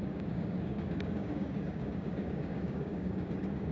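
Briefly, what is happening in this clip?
MBTA Red Line subway car running at speed through a tunnel, heard from inside the car: a steady, even rumble of wheels on rails and the car's motors.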